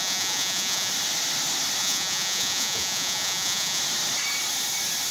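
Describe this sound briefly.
Sawmill machinery running with a loud, steady hiss that does not pause or change.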